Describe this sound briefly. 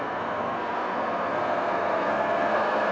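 Heavy tank-transporter trucks passing in convoy.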